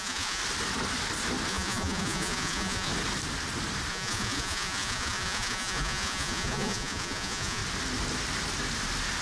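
Steady rain falling, with a low rumble of thunder about one and a half seconds in and a weaker swell of it near the end.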